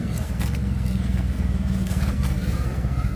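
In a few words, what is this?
vehicle engine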